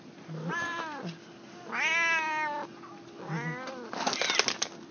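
An F2 jungle cat hybrid meows three times, the middle call the longest and loudest, followed by a brief burst of scratchy rustling.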